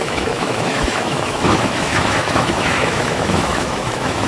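Heavy downpour: a dense, steady hiss of rain splashing onto flooded, waterlogged ground.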